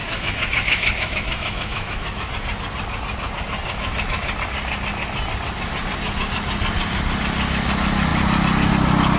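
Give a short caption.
ALCo diesel engine of an Indian Railways WDG3A freight locomotive running under load as the train passes.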